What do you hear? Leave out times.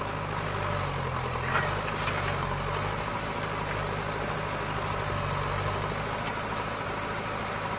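Diesel engine of a JCB 3DX backhoe loader running under working load, its note rising and falling several times as the backhoe arm digs and swings to dump soil.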